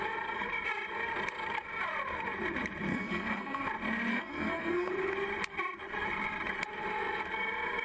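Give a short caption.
Traxxas Slash RC truck's motor, heard from on board, whining up and down in pitch again and again as the truck speeds up and slows through turns.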